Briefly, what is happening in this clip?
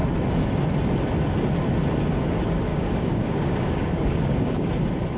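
Steady road noise of a car cruising at motorway speed, heard from inside the cabin: tyre roar on the asphalt with wind noise and a low drone.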